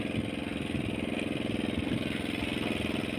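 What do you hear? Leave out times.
Small wooden fishing boat's engine running at a steady speed: a continuous hum with a fast, low firing beat.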